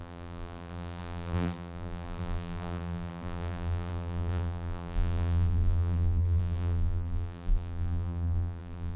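Wind buffeting the microphone in uneven gusts, over the wash of rough surf breaking.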